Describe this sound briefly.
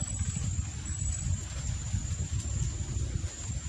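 Wind buffeting the microphone in an open boat on the water: an uneven low rumble, with a faint high-pitched whine above it.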